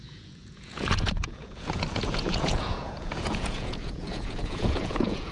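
Close handling noise from a fishing kayak. Rod, reel and tackle are being handled, making a string of clicks, knocks and rustles with low thumps against the kayak, starting about half a second in.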